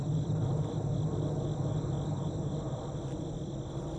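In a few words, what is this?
crickets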